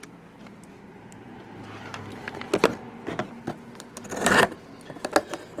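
Handling noise from a sealed cardboard trading-card case being moved on a table: scattered light knocks and clicks, with a brief rustle about four and a half seconds in.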